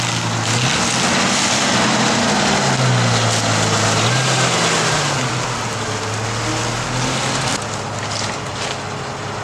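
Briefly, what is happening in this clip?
Jeep Cherokee engine running as the SUV drives slowly across a rough field, its pitch rising and falling several times as the throttle is worked, with tyre noise over dry grass.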